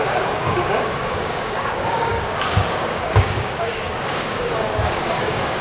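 Ice hockey game in a rink: steady background noise with distant voices, and two sharp knocks from the play about two and a half seconds in, the second the louder.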